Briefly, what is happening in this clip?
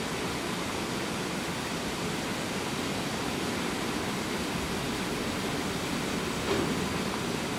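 Water splashing off a large iron waterwheel and running through the stone channel beneath it, a steady rush.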